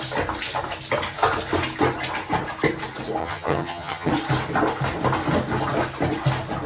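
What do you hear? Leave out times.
Water splashing and running in a small bath basin full of foam, an irregular, steady spatter.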